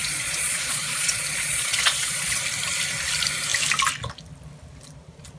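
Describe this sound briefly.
Bathroom sink faucet running into the basin while hands are washed under the stream.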